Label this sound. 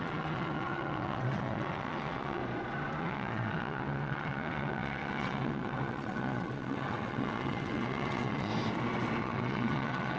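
RC truck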